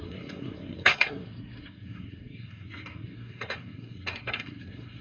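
Metal clanks and clinks of a steel date-palm climbing frame being handled and fitted around the trunk: a sharp double clank about a second in, then several lighter clinks.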